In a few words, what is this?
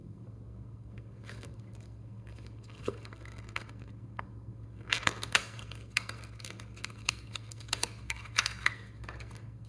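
plastic wrapper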